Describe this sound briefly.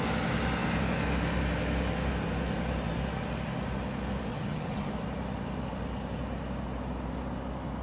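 Class 165 diesel multiple unit pulling out of the station: a steady diesel engine drone with a low hum and rumble, fading gradually as the train draws away.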